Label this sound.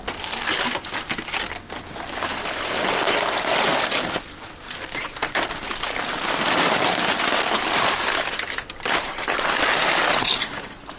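aluminium foil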